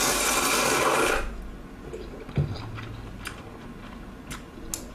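A person slurping a mouthful of instant ramen noodles: a loud, hissing slurp lasting about a second and a half. Then a few faint clicks of chopsticks against the pan.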